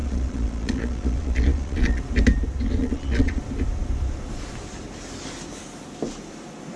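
Close handling noise as gloved hands work the plastic cap and fittings of an oil catch can: low rubbing and rustling right at the microphone, with several sharp clicks of plastic parts. It dies down about four seconds in, leaving a quiet background.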